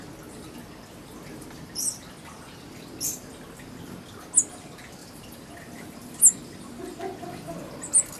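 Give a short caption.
Small birds at hummingbird feeders giving short, sharp, high-pitched chip calls, about a dozen of them at irregular intervals.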